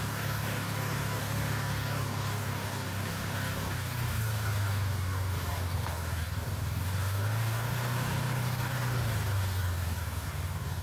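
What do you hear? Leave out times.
Side-by-side UTV engine running steadily while driving, with a drone of low tones.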